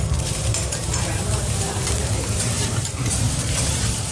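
Fried rice and butter sizzling on a teppanyaki griddle while metal spatulas scrape and tap against the hot steel plate, with frequent short scrapes over a steady low hum.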